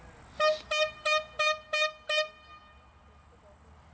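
A horn sounding six short toots in quick succession, about three a second, all on the same pitch.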